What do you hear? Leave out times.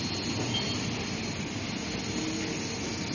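Long steel-bar induction hardening and tempering line running: a steady, even industrial noise with a thin, constant high-pitched whine over it.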